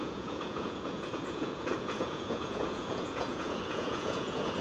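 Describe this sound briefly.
Elevated New York City subway train running past the platform: the steady rumble and clatter of steel wheels over the rails swells as the cars go by.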